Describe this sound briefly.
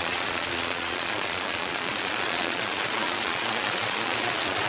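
River water rushing steadily over rocks in a small cascade of white water, a loud, even rush with no letup.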